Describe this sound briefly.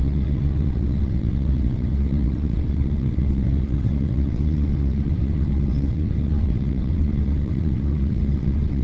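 Steady low rumble of Boeing 737-800 cabin noise, airflow over the fuselage and the engines running, heard from a window seat during the descent to land.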